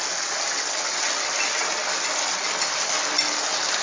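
Pork, carrots and broth simmering in a wok with a steady sizzling hiss, with one light click near the end as chopped cabbage is tipped in.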